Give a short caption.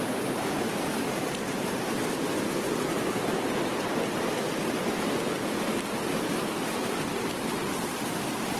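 Mountain stream rushing and cascading over rocks in a steady, unbroken roar of white water.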